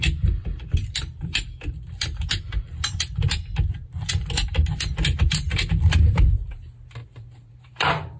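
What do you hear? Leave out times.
PVC pipe cutter ratcheting through a PVC water pipe.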